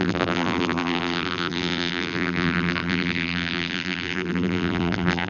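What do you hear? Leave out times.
Motocross bikes' engines revving hard and easing off as the bikes ride past on a dirt track, the pitch rising and falling again and again with throttle and gear changes.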